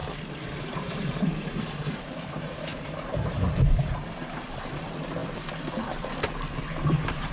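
Steady rushing of water, with a dull thump about three and a half seconds in and a softer one near the end.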